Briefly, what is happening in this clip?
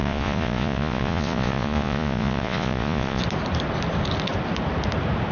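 Filleting knife working through a flathead on a plastic cutting board.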